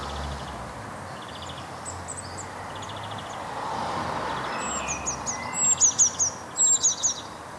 Morgan Road, Reading, UK - The birds singing between the growls of the cars
As I was walking up Kendrick Road of a fine spring evening, I noticed the air was thick with lovely birdsong so I stopped to listen. There is a wide road to the right of where I'm stood here, through which you can hear individual cars and lorries passing sporadically, with pauses in between where the resident birds can be heard singing out their wee hearts. Along with the occasional police siren. Recorded with my trusty Edirol R-09.